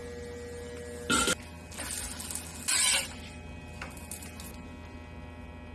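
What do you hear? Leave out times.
Stainless-steel cookware on an electric flat-top griddle: a steady electrical hum under egg sizzling in a ring, with a metal dome lid and spatula clinking against the griddle.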